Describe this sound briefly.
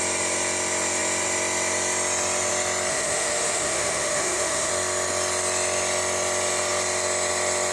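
A small motor-driven machine running steadily, a high whine with many unchanging tones over a hiss.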